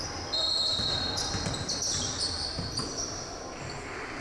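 Basketball game sounds in a gym hall: sneakers squeak sharply on the court floor several times in the first half, over a ball bouncing and background voices.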